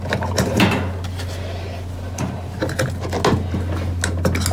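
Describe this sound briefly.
Irregular light clicks and rustling of plastic wire-harness connectors and wires being handled on a refrigerator's control board, over a faint steady low hum.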